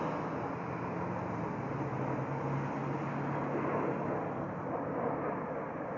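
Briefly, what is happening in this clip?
British Airways Boeing 787 jetliner landing.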